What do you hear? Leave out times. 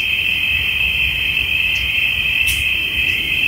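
Crickets chirping in a steady, evenly pulsing evening chorus.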